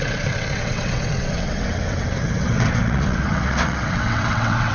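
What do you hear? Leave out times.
Mahindra Bolero Camper pickup's diesel engine running steadily as the truck drives off up a grassy slope.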